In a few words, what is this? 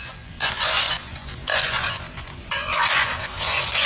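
scraping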